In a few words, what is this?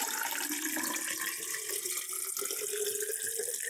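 water pouring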